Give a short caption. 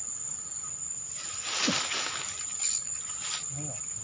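Steady high-pitched chorus of insects in tropical riverside forest.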